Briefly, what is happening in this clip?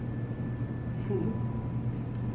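Steady mechanical hum with a constant low drone and a couple of faint high steady tones, like an appliance or fan running.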